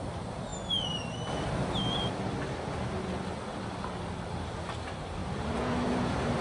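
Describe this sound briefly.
Outdoor yard ambience.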